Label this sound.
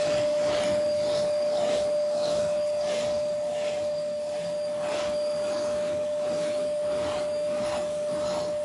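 vacuum cleaner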